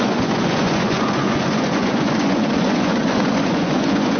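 A dense fireworks barrage, many shells bursting in rapid succession so that the bangs and crackle merge into one continuous, very loud rumble.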